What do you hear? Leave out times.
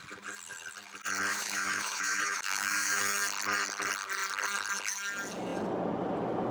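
Die grinder running steady and grinding back corroded metal on a Volvo marine engine's exhaust manifold.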